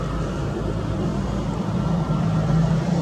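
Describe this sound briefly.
Airbus A320neo's Pratt & Whitney PW1100G geared turbofan engines running as the airliner rolls along the runway, a steady low hum with a faint higher whine that grows louder.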